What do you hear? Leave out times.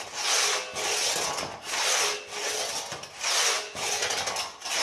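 Pegtooth bucking crosscut saw cutting through a log by hand, its teeth rasping through the wood.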